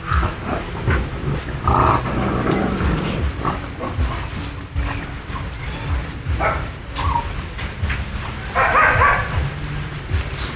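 Small pet dogs barking a few short times, the loudest bark about eight and a half seconds in, with faint high chirps in between.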